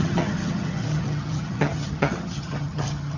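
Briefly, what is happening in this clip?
A knife scraping scales off a milkfish on a wooden chopping block.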